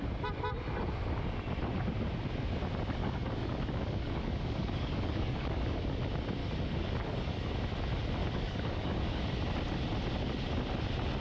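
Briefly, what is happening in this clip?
Steady wind rush over the microphone, mixed with road and scooter noise, on a Yamaha X-Max 300 scooter being ridden.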